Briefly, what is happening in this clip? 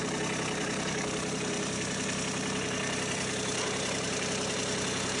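2016 Kubota B26 tractor's three-cylinder diesel engine idling steadily.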